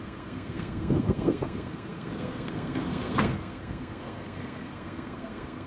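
A Ford Transit minibus's engine running steadily at idle, with a sharp thud about three and a half seconds in as the van's sliding side door is shut.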